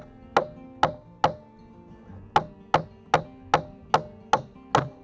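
Hatchet used as a hammer, driving nails into the pine logs of a tower floor: sharp, ringing blows about two to three a second, four strikes, a short pause about a second in, then seven more.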